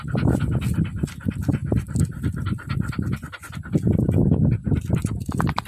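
A dog panting right at the microphone, quick breaths at several a second.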